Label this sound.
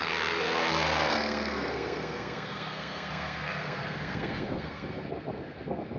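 propeller airplane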